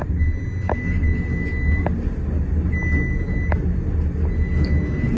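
Modernized traction elevator car travelling upward, heard from inside the cab: a steady low rumble of the ride, with a few sharp clicks, the loudest about half a second in, and a faint high steady tone that comes and goes three times.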